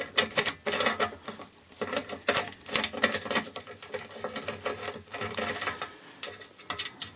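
Hand ratcheting driver with a 7 mm socket clicking rapidly in short runs as it backs a nut off a threaded earth stud. The clicking thins out near the end as the nut comes loose.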